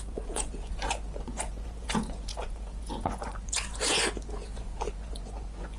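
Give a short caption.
Close-miked eating of breaded fried chicken in cheese sauce: crunching bites and chewing.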